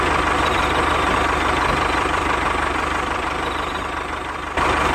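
Tractor engine idling steadily with a rapid low pulse. It grows gradually quieter, then jumps back louder at an abrupt cut a little before the end.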